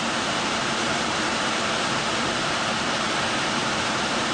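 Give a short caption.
Steady airflow noise of a biological safety cabinet's blower fan.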